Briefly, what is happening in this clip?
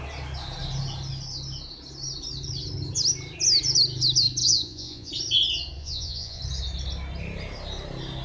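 Caged white-eye singing: long runs of rapid, high, twittering chirps and trills in bursts. A low steady hum sits underneath.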